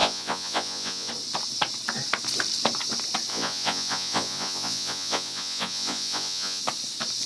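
Flatbread dough being slapped back and forth between the palms to stretch it: a quick, irregular run of pats over a steady high hiss.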